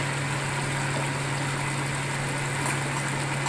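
Steady low hum with an even hiss over it, the background of a kitchen with a steaming pot on a gas stove; a few faint light clicks.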